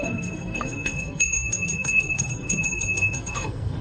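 A hand bell ringing rapidly and continuously, its clapper striking many times a second, until it stops suddenly near the end.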